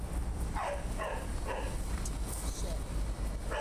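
Dogs barking: several short, sharp barks that drop in pitch, spread through a few seconds, over a low rumble on the microphone.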